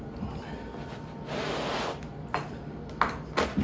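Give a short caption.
Pizza cutter wheel rolling through a pizza's crisp baked crust on a wooden cutting board: scattered crunches, clicks and knocks of the wheel against the board.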